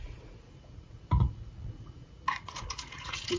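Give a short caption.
Water poured from a plastic bottle into clear plastic cups, faint.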